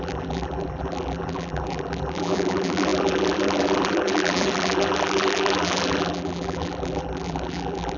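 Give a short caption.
A 632-cubic-inch naturally aspirated, carbureted big-block Chevy V8 on an engine dyno.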